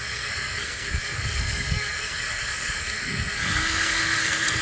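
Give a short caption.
Cordless drill running steadily as its bit cuts through the set rivet that holds the exhaust onto the motorcycle's mid pipe, a continuous whining grind.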